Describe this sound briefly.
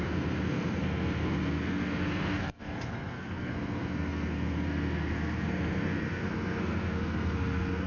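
Heavy construction machinery running steadily at a worksite: the diesel engines of a Bauer rotary piling rig and a Doosan wheeled excavator, mixed with passing road traffic.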